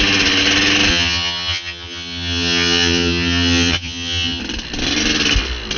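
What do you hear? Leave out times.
Dirt bike engine being ridden hard along a rough trail, its pitch rising and falling over and over as the throttle opens and closes through the gears. There are a few brief drops in level where the throttle is shut off.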